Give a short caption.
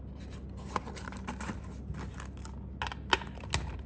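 Cardboard toy packaging and its plastic parts being handled and opened: a run of irregular clicks, taps and crinkles, in clusters with short pauses, over a steady low hum.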